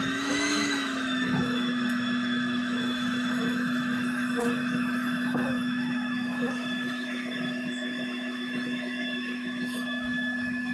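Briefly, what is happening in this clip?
Live bee-removal vacuum running with a steady whine as bees are sucked through its hose.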